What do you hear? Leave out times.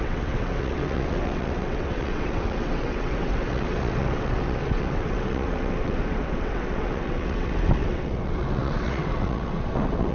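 Steady wind rush buffeting the microphone, with a low road and engine rumble, as from riding along city streets on a moving vehicle.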